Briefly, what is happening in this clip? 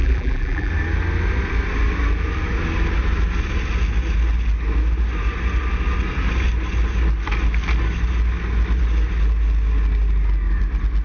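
ATV engine running as the quad rides over a gravel trail, its pitch rising and falling with the throttle over a heavy, steady low rumble.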